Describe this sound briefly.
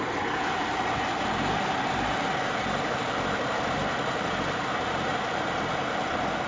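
Heavy diesel dump truck engine running steadily.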